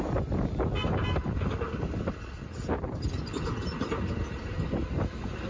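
Orion VII Next Gen diesel-electric hybrid city bus pulling past at close range, with a heavy low rumble, amid passing car traffic. Wind buffets the microphone.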